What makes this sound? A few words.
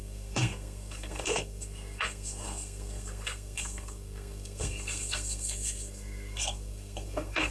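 hacksaw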